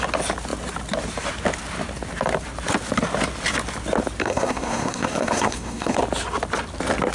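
Labrador puppies licking and nosing out nearly empty plastic food tubs in a cardboard divider box: irregular clicks, taps and knocks of muzzles and tongues against plastic and cardboard, with light rustling of paws on dry grass.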